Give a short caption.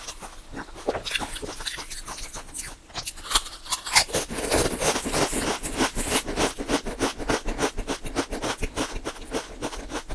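Stacked potato chips being bitten and chewed: a dense run of sharp, crisp crunching crackles, heavier in a few stretches.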